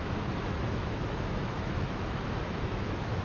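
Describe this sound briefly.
Waterfall and mountain stream rushing steadily, an even, unbroken hiss of falling and running water.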